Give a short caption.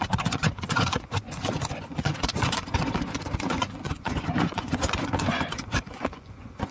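Hands and a screwdriver working on an opened cassette deck: irregular clicks, taps and knocks of its metal chassis and plastic front panel being handled.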